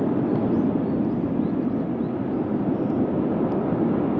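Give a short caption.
Jet airliner engines heard at a distance as a steady, even noise with no distinct whine, as the aircraft takes off or lands.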